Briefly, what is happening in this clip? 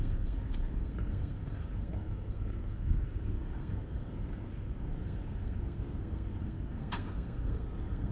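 Outdoor street noise: a steady low rumble of road traffic mixed with wind on the microphone.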